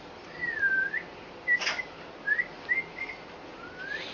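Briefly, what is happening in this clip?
African grey parrot whistling a string of short gliding whistles and chirps at much the same pitch, one dipping, others rising, with two sharp clicks mixed in.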